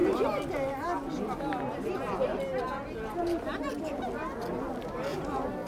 Gyumri, Arménie - Gyumri market
The daily Gyumri market, where you can find absolutely everything you want. A long walk between the between vendors' stalls.